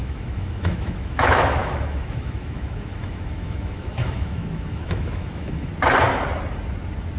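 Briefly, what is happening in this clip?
Lion dance percussion during a pause.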